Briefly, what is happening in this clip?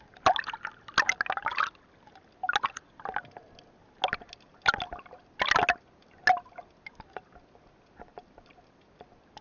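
Underwater water noise: gurgling and bubbling with scattered clicks over a faint steady hum.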